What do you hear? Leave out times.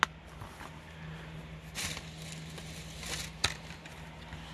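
Plastic Blu-ray cases being handled: a few sharp clicks and taps, about three in all, with short rustles of handling against the bedding in between.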